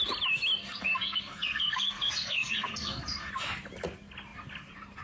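A flock of month-old broiler chickens peeping: many short, high chirps overlapping, most sliding down in pitch. There is one sharp tap about four seconds in.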